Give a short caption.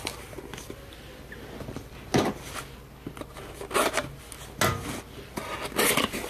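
Cardboard mailer box being handled and opened by hand: a handful of short scrapes, taps and rustles of fingers and flaps on the cardboard.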